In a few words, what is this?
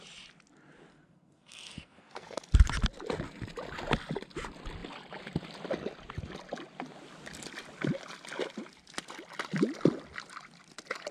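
water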